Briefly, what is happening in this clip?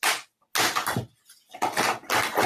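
Mail packaging being handled and pulled open by hand: several short bursts of rustling with gaps between them.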